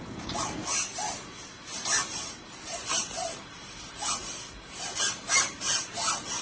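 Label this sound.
plastic handling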